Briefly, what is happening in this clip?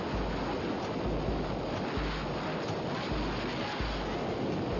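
Loud, steady rush of freefall wind buffeting a helmet camera's microphone.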